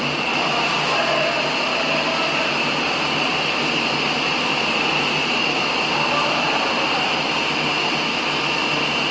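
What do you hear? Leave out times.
Aquarium aeration running: a loud, steady hiss with no breaks, strongest in a high band, from the air supply bubbling through the live-fish tanks.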